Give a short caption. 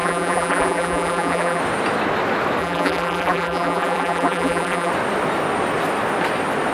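Rain-forest ambience: a steady high-pitched insect drone over a constant hiss, with a few faint clicks.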